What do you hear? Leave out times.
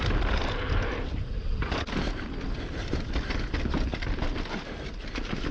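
Mountain bike riding down a dirt trail heard from an on-bike or helmet camera. Wind buffets the microphone in a heavy rumble, tyres hiss over loose dirt, and the bike rattles and knocks over bumps.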